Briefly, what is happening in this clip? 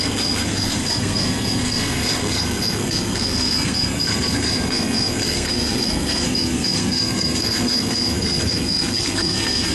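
A cricket chirping steadily in an even, rapid pulsed rhythm, over a low steady hum.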